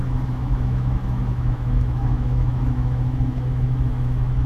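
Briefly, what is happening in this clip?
Brastemp Vantage top-load HE washing machine running through its wash cycle: a steady low motor hum with a fainter tone that wavers in and out above it.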